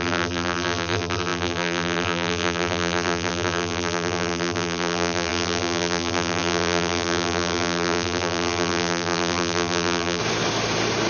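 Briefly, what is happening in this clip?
Piper Cherokee's piston engine and propeller droning steadily, heard inside the cabin over a broad rush of air noise during the approach to landing.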